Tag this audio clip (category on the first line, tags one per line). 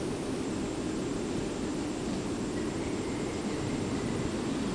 Soundscapes > Nature
phenological-recording
Dendrophone
nature
modified-soundscape
soundscape
field-recording
data-to-sound
raspberry-pi
weather-data
alice-holt-forest
artistic-intervention
natural-soundscape
sound-installation